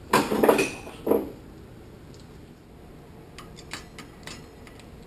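Metal transmission parts and hand tools clattering on a steel workbench. There is a loud clatter about half a second in and a smaller one about a second later, then a few light metallic clicks.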